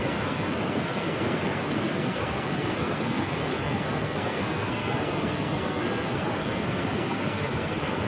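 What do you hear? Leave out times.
River water rushing steadily over rocks and through a stone weir, an even unbroken rush.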